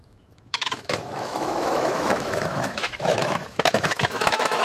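Skateboard set down on concrete about a second in, then its wheels rolling loudly over rough concrete, with several sharp clacks of the board striking the ground during a trick attempt.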